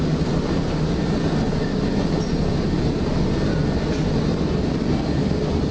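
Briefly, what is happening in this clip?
Steady hum and rumble of an electric multiple-unit train standing at a station platform, with no pauses or distinct events.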